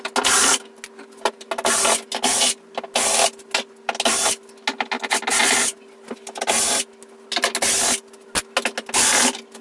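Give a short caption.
Cordless electric screwdriver whirring in many short bursts, one after another, backing out the screws of an LED TV's rear cover. A faint steady hum runs underneath.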